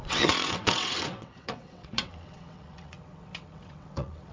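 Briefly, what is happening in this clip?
Handheld power driver running screws into a stovepipe wall support bracket in short bursts.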